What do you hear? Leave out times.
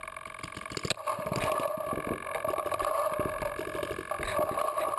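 Paintball markers firing in rapid strings of sharp shots, the loudest from the Mini marker the camera is mounted on. A steady hum runs underneath and swells at times.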